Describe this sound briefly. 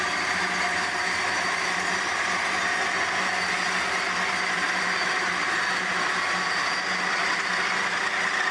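Amada HA-400W horizontal band saw running under power, its 7.5 hp blade-drive motor and drive giving a steady machine hum with a constant whine.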